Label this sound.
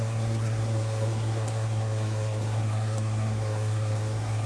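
engine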